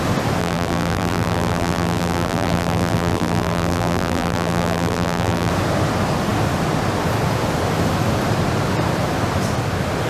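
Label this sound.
river rapids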